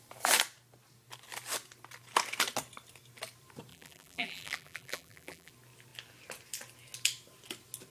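Cardboard-and-plastic blister packaging of a diecast toy car set crinkling and crackling as it is torn open by hand: a run of irregular sharp crackles and snaps.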